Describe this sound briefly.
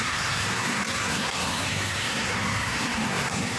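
Raw mutton pieces sizzling in hot oil with onions and whole spices in a kadhai.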